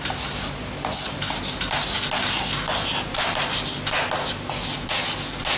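Chalk writing on a blackboard: a quick, uneven run of short scratchy strokes and sharp taps as letters are chalked on.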